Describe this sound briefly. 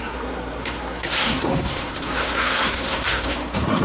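Steel pry bar clinking and scraping against a seized front wheel hub as it is levered loose from the steering knuckle: scattered light metallic clicks and rattles, with a few longer scrapes.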